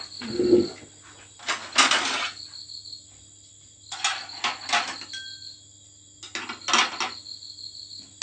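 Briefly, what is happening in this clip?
Dishes and utensils clattering in about six short bursts, with a cricket chirping in fast, even pulses.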